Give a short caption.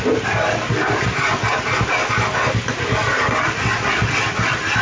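Slotted spatula stirring and scraping across a nonstick frying pan of boiling sugar syrup in quick repeated strokes, the syrup bubbling as the sugar dissolves on its way to caramel. A steady low hum runs underneath.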